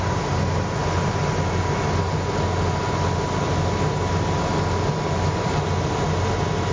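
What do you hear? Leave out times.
Motorboat running at cruising speed: a steady low engine drone under a rush of wind and water noise, with a thin steady whine.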